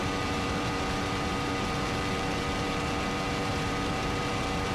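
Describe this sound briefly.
Yamaha MT-10's crossplane inline-four engine at full throttle.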